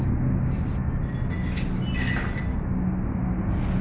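Metal clinking twice in the middle, short bright strikes with a brief ringing, over a steady low background rumble.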